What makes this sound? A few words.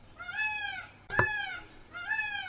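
peacock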